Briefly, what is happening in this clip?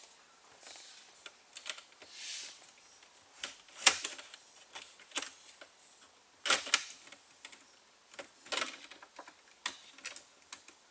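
Irregular plastic clicks and snaps as the 2001 Citroën Xsara's dashboard trim is prised off with a plastic pry tool, with a few sharper snaps as the trim clips pop loose.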